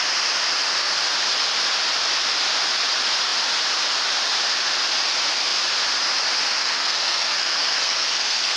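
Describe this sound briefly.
Heavy rain falling on a roof, a loud, steady, dense hiss.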